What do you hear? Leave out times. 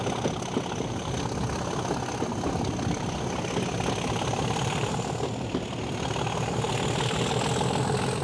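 Class 37 diesel locomotive's English Electric 12-cylinder turbocharged engine working under power on the move.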